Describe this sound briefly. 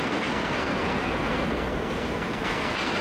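New York City subway train running out along the track into the tunnel: steady wheel-on-rail noise with a few clacks as the wheels cross rail joints.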